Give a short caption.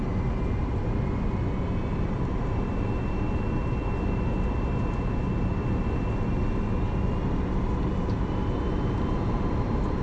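Airbus A330-300 cabin noise in flight on approach: a steady loud rush of airflow and engine hum.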